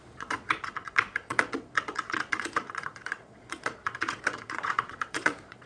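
Typing on a GM610 60% mechanical keyboard: a quick, uneven run of key clicks, with a short pause a little past halfway.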